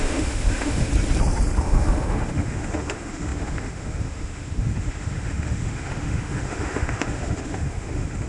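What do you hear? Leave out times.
Haro hardtail mountain bike rolling fast down a loose dirt-and-gravel trail: tyres crunching over rock and the bike rattling, with wind buffeting the microphone. The noise dips briefly several times.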